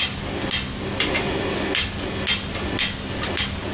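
Hand hammer striking the top die of a blacksmith's guillotine tool, sharp light metallic strikes about twice a second, as the dies are driven into a hot steel bar to cut in on its sides.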